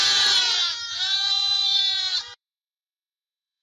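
A crowded pen of lambs bleating all together in answer to a person's "maa": two long, loud chorus calls, the second starting about a second in. The sound then cuts off suddenly.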